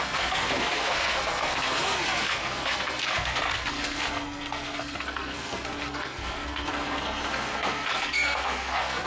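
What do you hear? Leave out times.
Old tile-roofed wooden houses collapsing in an earthquake.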